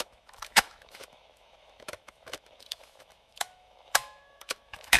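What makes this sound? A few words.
switches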